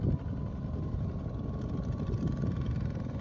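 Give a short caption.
Kubota ZT155 Plus single-cylinder diesel engines of two-wheel tractors chugging steadily as they haul trailers of rice sacks, with a few sharp knocks along the way.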